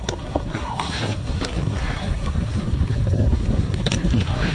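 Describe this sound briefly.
Water splashing and slapping against the side of an inflatable boat as a hooked ahi tuna is held and gaffed alongside, with many short irregular splashes. A heavy low wind rumble on the microphone runs under it.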